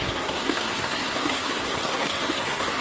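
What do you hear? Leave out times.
Small woodland stream trickling steadily over rocks in a low waterfall, heard faintly as an even rush of water.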